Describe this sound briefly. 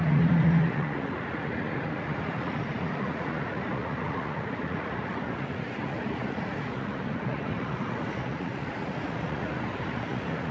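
ChS7 electric locomotive hauling a departing passenger train, with a steady rumble of the train on the move.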